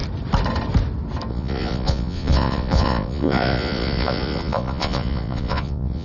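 Socket ratchet clicking as a 13 mm bolt on the car's underside is worked loose by hand: sharp single clicks about every half second for the first three seconds, then fewer.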